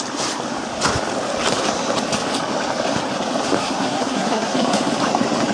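Meltwater stream flowing and rushing steadily, with small irregular splashes and clicks.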